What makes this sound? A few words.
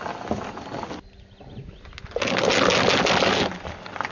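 car tyre crushing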